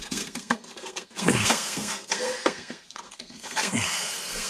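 Belt cover being worked into place on the underside of a lawnmower deck by hand: scattered clicks, knocks and rubbing as its tabs are pushed into their slots.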